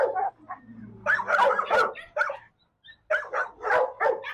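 Chained pit bull-type dogs barking at each other in quick runs of short, loud barks, several a second, with a brief break about three seconds in.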